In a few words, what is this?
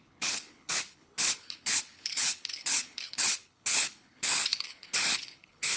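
spray can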